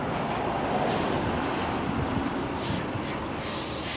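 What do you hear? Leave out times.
Double-decker bus pulling in to a stop, its engine running.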